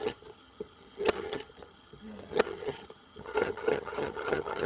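Kitchen knife chopping a cucumber on a plastic cutting board: a few separate chops, then a quicker run of about five strokes a second in the last second and a half as the slices are cut into thin strips.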